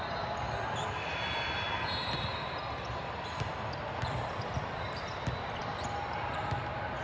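Gymnasium game noise: a steady hum of crowd and player chatter, with a few short sharp ball impacts in the middle.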